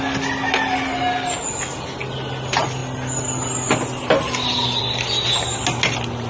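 Scattered light knocks and clinks against a stainless steel pot as chopped pechay is tipped in from a cutting board and then stirred with a metal ladle, two sharper clinks close together near the end, over a steady low hum.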